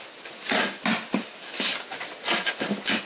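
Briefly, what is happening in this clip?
Scattered light clicks and knocks of hands handling a plastic brick toy tank on a wooden table.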